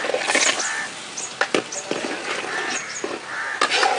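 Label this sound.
birds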